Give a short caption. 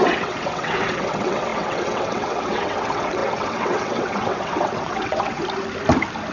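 1963 Briggs toilet flushing.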